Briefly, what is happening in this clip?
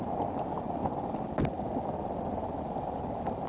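Muffled wash of water and wind around a paddled kayak.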